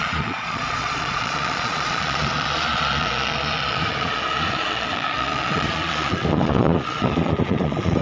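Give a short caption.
Diesel engine of a Caterpillar wheel loader running as it pushes and scoops earth.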